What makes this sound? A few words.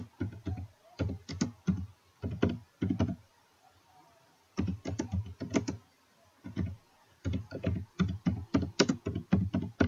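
keyboard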